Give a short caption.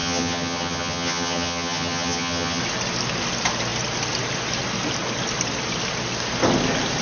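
Steady rain-like hiss of water in an indoor diving pool whose surface is kept rippled.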